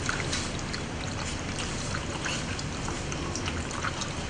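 Puppies lapping and slurping wet bread mash soaked in broth from a metal bowl, a steady wet noise scattered with small smacks and clicks.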